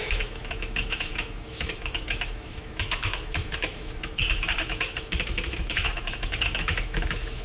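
Typing on a computer keyboard: a steady run of quick key clicks, some in rapid bursts.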